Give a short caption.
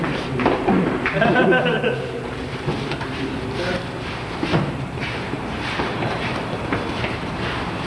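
Indistinct chatter from several young people moving through a building, with footsteps and scattered knocks and thumps.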